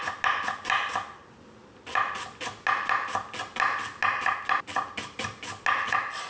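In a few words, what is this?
knife chopping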